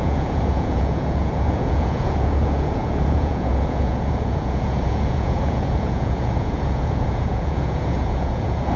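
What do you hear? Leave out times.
Rotax engine of a Land Africa ultralight, heard from inside the open-sided cockpit with rushing air noise, throttled back on final approach and landing.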